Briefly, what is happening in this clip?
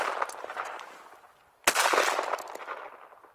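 A string of shotgun shots, each sharp report trailing off in an echo.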